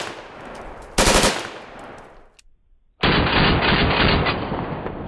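Select-fire Beretta BM-59 battle rifle in 7.62 NATO firing full-automatic bursts from the shoulder: two short bursts about a second and a half apart, then, after a sudden silence, a longer burst of rapid shots lasting about a second.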